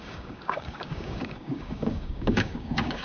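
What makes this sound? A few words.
kayak paddle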